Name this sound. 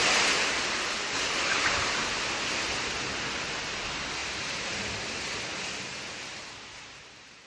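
noise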